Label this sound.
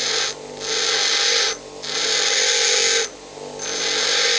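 bench grinder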